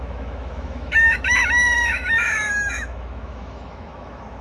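A rooster crowing once, a cock-a-doodle-doo of about two seconds starting about a second in. A steady low rumble runs underneath.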